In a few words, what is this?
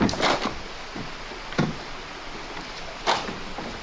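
rocks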